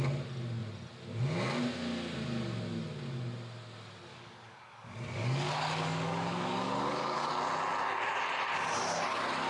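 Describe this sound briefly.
GMC Sierra 1500's 5.3-litre V8 breathing through a Flowmaster Force II cat-back exhaust with a Super 50 series muffler, revving under acceleration.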